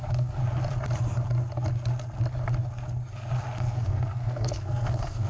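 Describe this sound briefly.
Wind rumbling on a handlebar-mounted camera's microphone while a mountain bike rolls down a dirt trail, with the bike's frame and parts rattling and clicking over the bumps.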